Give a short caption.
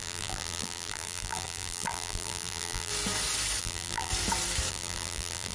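Garlic frying in hot oil in a stainless steel pan, stirred with a plastic slotted spoon that ticks against the pan now and then.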